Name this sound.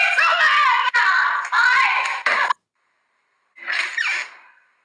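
woman screaming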